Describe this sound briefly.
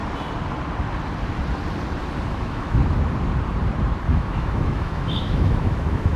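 Road and engine noise of a moving car, heard from inside the cabin.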